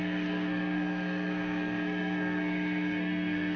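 Steady electrical mains hum in the audio feed, a constant tone with a stack of overtones and no change in level.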